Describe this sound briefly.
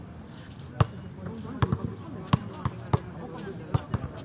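A basketball being dribbled on a hard outdoor court.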